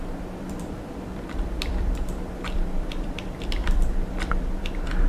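Irregular clicking of a computer mouse and keyboard, about a dozen short sharp clicks spread unevenly through the stretch. A faint steady hum runs underneath.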